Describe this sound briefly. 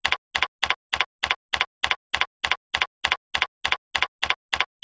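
Computer keyboard typing.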